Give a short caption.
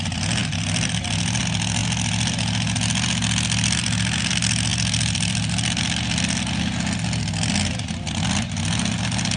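Supercharged rail buggy's engine running at a deep, steady idle.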